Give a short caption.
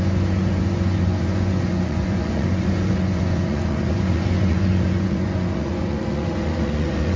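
Heavily loaded truck's engine running steadily on a long steep downhill, its pitch drifting slightly up and down, with the brakes starting to run hot.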